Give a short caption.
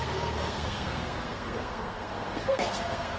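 Indistinct voices in a steady hubbub.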